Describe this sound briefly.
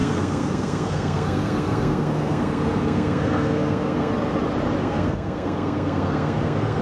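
2004 Link-Belt 330 LX long-reach excavator's diesel engine running steadily, with a few sharp clanks and squeaks from its steel crawler tracks as the machine moves.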